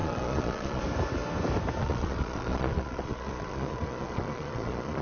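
Motorboat running at speed, its engine drone under wind buffeting the microphone and water rushing and slapping past the hull.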